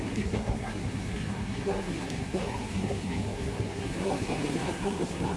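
Passenger van engine idling with a steady low hum, while people talk in the background.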